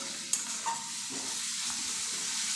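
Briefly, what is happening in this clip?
Masala paste and fresh tomato pieces sizzling in hot oil in a metal karai while a steel spatula stirs and scrapes them.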